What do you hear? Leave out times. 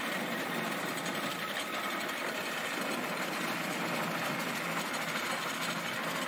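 Rail cart running along the track.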